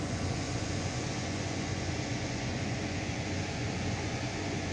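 Steady rushing noise aboard a moving passenger motor boat: engine drone, water washing along the hull and wind on the microphone, with no break or change.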